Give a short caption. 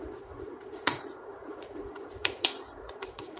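Hands pressing and patting minced chicken kabab mixture into a flat patty: a few short sharp pats.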